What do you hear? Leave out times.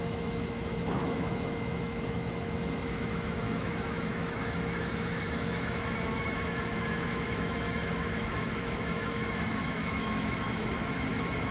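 Horizontal metal-cutting bandsaw running, its blade cutting through a metal tube under flowing coolant.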